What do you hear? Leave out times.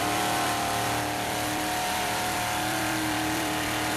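A mud truck's engine at high revs as it drives through a mud bog pit.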